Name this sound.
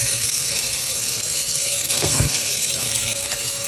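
water tap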